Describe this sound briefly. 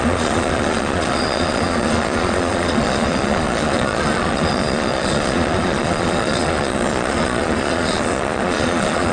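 Steady running noise heard inside a Mercedes-Benz O-500RSDD double-decker coach at highway speed: engine and tyre rumble with a steady whine running through it.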